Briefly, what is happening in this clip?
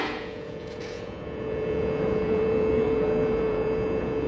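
Two-post car lift's electric hydraulic pump motor running with a steady hum while it raises a car. Five sharp knocks come over it.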